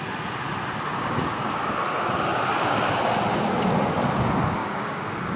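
A road vehicle passing by: a steady rush of noise that swells to its loudest about three and a half seconds in and then fades.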